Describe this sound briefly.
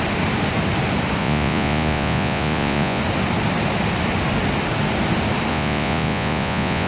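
River rapids rushing steadily, an even wash of water noise.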